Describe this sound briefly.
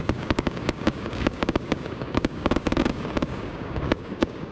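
Fireworks display.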